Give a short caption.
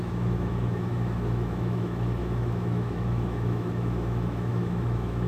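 Domestic cat purring steadily and close up while being stroked, a low continuous rumble that swells and fades in an even rhythm with each breath.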